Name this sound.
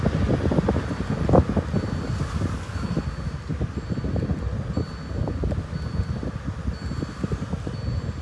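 wind noise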